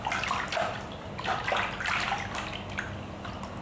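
Water splashing and trickling in a wooden foot-bath tub as hands wash a pair of feet in it: a string of short splashes over the first three seconds, the loudest a little under a second in.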